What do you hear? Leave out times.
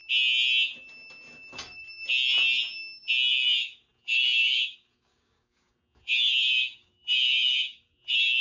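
Simplex TrueAlert fire alarm horns sounding the temporal-3 evacuation pattern, set off by a smoke detector alarm.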